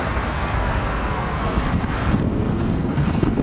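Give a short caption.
Steady road traffic circling a large roundabout, with wind buffeting the microphone.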